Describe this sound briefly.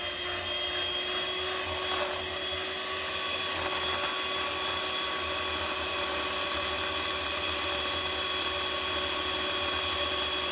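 Small electric hand mixer running at a steady speed, its twin beaters whisking a batter of butter, sugar, oil and egg in a glass bowl.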